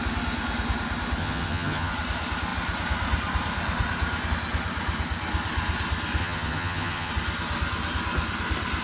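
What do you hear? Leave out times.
Vertical band sawmill running steadily, its blade sawing lengthwise through a mahogany log as the log is pushed through, over a fast, even pulse from the machine's drive.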